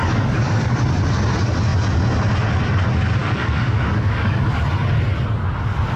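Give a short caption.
Jet airliner flying low overhead, its engines making a loud, steady rumble with a hiss on top.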